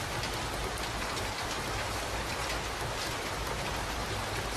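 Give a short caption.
Steady rain falling on a city street: an even hiss with many sharp drip ticks through it, over a low steady rumble.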